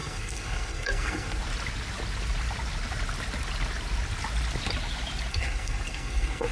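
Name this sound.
ambience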